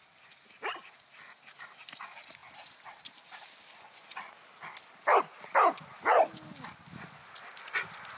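Dogs playing with a dog barking: one faint bark about half a second in, then three loud barks in quick succession just past the middle.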